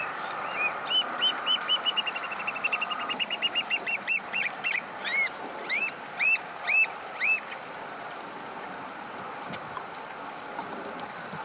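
American oystercatchers piping: a long series of arched, whistled calls that speeds up into a fast run, then spaces out into a few separate calls and stops about seven seconds in.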